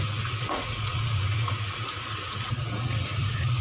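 Minced garlic sizzling steadily in hot oil in a pan as it fries to golden brown, with one sharp click just under a second in.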